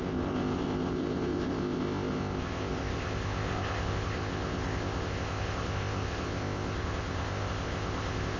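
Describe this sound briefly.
A Baumalight TRL620D mini skid steer's engine running steadily at working speed.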